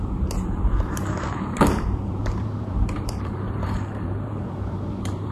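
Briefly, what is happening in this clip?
Small electric motor and plastic gears of a toy radio-controlled truck running.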